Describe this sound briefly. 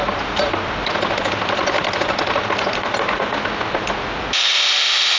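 A hydraulic bottle jack is pumped by its handle with many quick clicks as it clamps a flat steel bar.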